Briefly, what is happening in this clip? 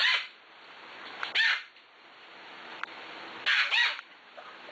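Six-week-old Pembroke Welsh Corgi puppies barking in short, high yaps, about nineteen sharp barks, often two or three close together with short pauses between.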